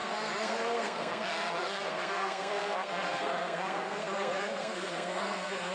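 Several motocross bikes' engines revving at once, their pitches rising and falling as the throttles open and close, over a steady lower drone.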